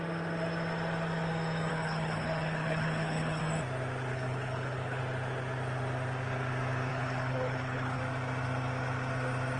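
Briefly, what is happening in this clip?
Small benchtop metal lathe running while it turns down a metal pipe: a steady hum with a faint high whine.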